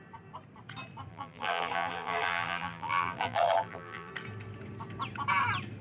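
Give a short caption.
A flock of domestic chickens clucking in rapid runs.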